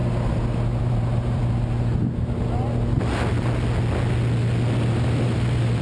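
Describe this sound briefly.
Steady drone of a small jump plane's engine heard inside the cabin, with wind noise on the microphone.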